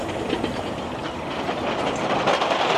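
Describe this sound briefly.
A city bus driving past at close range, its tyres rumbling over the stone-block road with a fine, rapid clatter.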